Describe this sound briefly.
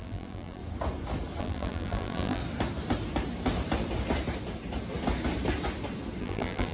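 A long freight train of tank wagons, hauled by an electric locomotive, running past close by: a steady rumble with a regular clickety-clack as the wagons' wheels cross rail joints.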